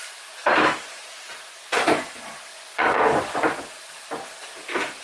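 A series of short wooden knocks and clunks, about six, from hands working inside a plywood kitchen cabinet with its doors open; the loudest come about a second in and about three seconds in.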